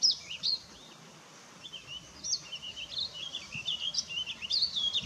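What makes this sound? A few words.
songbird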